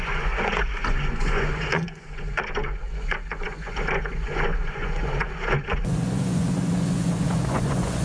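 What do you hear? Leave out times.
Wind buffets the microphone and water rushes past a small sailing catamaran heeled over at speed, with a heavy low rumble and irregular gusts.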